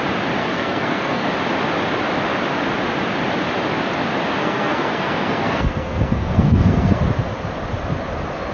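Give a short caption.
Ocean surf washing on a rocky shore, a steady hiss of water noise.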